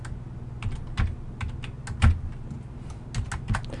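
Typing on a computer keyboard: a run of irregular, separate keystroke clicks, fairly quiet.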